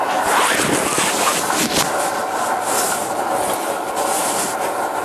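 Steady rustling and scraping noise with a few sharp clicks, typical of something rubbing over a covered microphone.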